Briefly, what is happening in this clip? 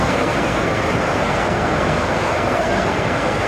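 DE10 diesel-hydraulic locomotive hauling old-style passenger coaches as it rolls slowly into the platform and slows to a stop, its engine and running noise fading steadily.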